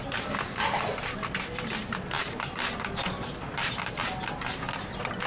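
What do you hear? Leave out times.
Racing pigeons moving about on wire-mesh perches: many irregular clicks and taps.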